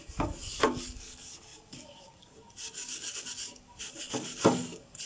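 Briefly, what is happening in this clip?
A hand file scraped back and forth over a wire metal flower stand, sanding it down.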